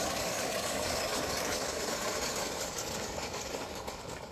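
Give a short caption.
Robotic golf-ball picker towing a gang of ball-picking rollers and baskets over grass and gravel.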